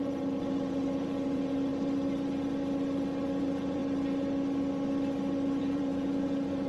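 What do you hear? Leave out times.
An engine running steadily at one speed, a constant hum with no revving.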